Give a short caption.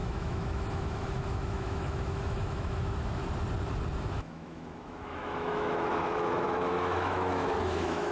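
Porsche 911 Carrera GTS (997.2) 3.8-litre flat-six engine pulling through the gears, its pitch climbing under acceleration and dropping back at each shift.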